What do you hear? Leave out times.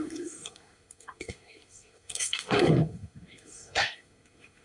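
Small handling noises of paper crafting with tweezers and glue.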